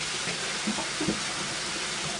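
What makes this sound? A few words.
water tap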